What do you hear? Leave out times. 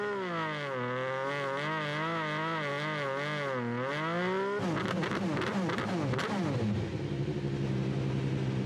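Alfa Romeo 155 V6 TI race car's V6 engine running while parked.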